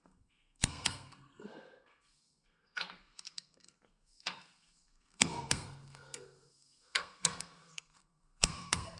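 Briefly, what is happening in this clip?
A click-type torque wrench tightening cylinder head bolts to 80 foot-pounds, the final pass of a head gasket job.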